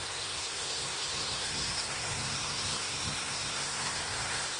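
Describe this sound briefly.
Electric drill spinning a hair-dryer motor armature while 150-grit sandpaper is pressed against its worn shaft to smooth the bearing track: a loud, steady hiss over the drill's whine, starting abruptly.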